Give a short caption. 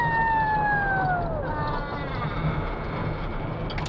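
Steady low road rumble inside a moving car, with loud drawn-out squealing wails on top.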